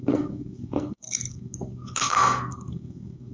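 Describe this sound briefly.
Close-up chewing of white chalk.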